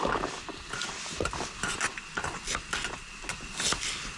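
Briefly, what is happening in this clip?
Knife cutting an onion on a wooden chopping board: a string of irregular sharp knocks as the blade strikes the board.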